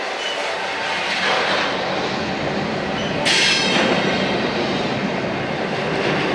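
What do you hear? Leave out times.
Double-stack intermodal container train rolling past close by: the steady rolling noise of the freight cars' wheels on the rails.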